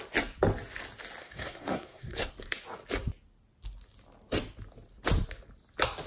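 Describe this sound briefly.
Glossy slime mixed with small beads and glitter being squeezed, kneaded and stretched by hand, giving a dense run of irregular crackles and clicks.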